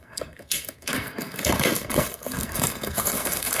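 A cardboard trading-card box being opened by hand: a sharp snap about three-quarters of a second in, then irregular crackling and rustling as the lid is worked open and the foil-wrapped packs inside are handled.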